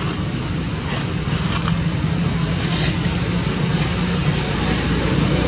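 Steady low outdoor background rumble, with a few faint clicks.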